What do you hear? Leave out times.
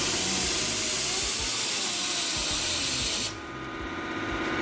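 Pneumatic cutting tool running and cutting into the plastic inner lip of a car's rear bumper to clear room for a turn-down exhaust tip. Its whine wavers in pitch under a loud air hiss as it bites.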